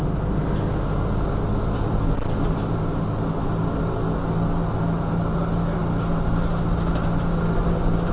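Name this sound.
bus engine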